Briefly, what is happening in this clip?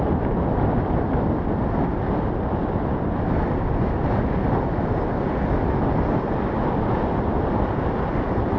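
Wind rushing steadily over the microphone of a camera carried on a moving bicycle.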